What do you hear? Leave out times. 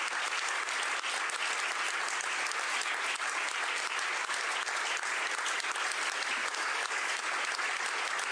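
A large audience applauding: dense, steady clapping of many hands that keeps up without a break.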